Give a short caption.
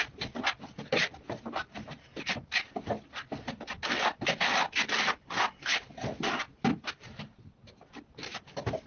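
Plastering spatula scraping and dabbing gypsum plaster onto concrete around a vent opening.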